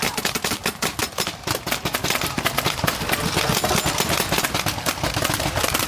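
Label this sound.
paintball marker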